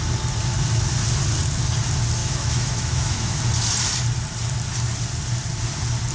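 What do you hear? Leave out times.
Probat GG150 coffee roaster running mid-roast: a steady low hum of its machinery.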